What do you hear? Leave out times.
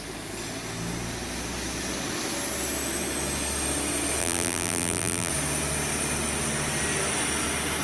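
Regional multiple-unit train running at a station platform.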